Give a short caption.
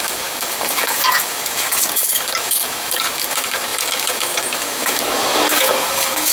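Bar clamps being fitted and tightened across a glued-up oak chair back: scattered clicks and knocks of metal clamp jaws and handles against the wood.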